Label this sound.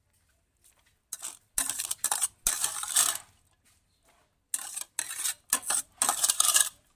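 dishes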